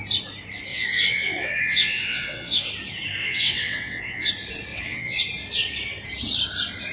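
Pre-dawn chorus of small birds, faint: many quick, high chirps that drop in pitch, repeating over a continuous high twittering.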